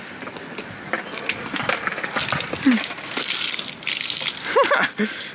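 Water pouring from a large plastic water bottle and splashing over a person's head, starting about halfway in. Near the end comes a brief, loud vocal cry.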